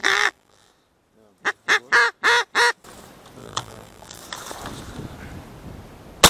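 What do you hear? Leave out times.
Hen-mallard quacking.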